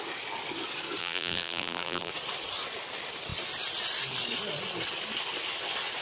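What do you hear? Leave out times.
Water gushing steadily from an irrigation pump's pipe outlet into a field channel.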